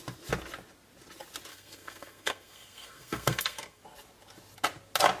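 Plastic trail-camera housing being unlatched and opened by hand: a series of sharp plastic clicks and knocks, the loudest cluster about five seconds in.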